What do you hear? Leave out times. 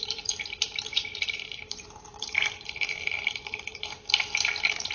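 Thick blended orange pulp pouring from a glass jar into a fine mesh strainer with wet splats.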